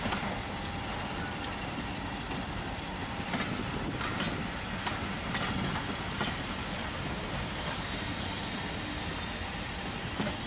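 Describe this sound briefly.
Railway coaches rolling past with wheel clicks over the rail joints.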